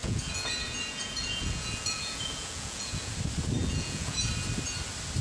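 Wind chimes jangling irregularly in strong gusts, many ringing notes at different pitches overlapping, with the wind buffeting the microphone in low rumbling gusts, strongest about three and a half seconds in.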